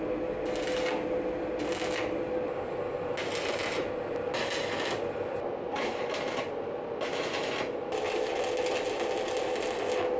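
Arc welding on a steel barbecue grill: the electrode arc crackles and sizzles in a string of short bursts, most under a second, with a longer run of about two seconds past the middle, as tack and short welds are laid down. A steady hum runs underneath.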